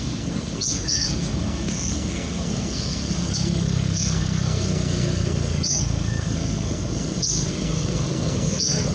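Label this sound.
bird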